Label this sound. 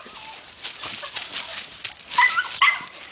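dog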